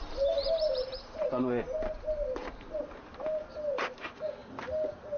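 A dove cooing in a steady run of short, slightly falling coos, about two a second. A small bird chirps briefly near the start.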